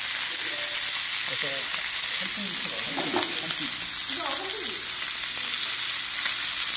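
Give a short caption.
Chunks of black-pork neck sizzling steadily as they fry in a hot nonstick pan.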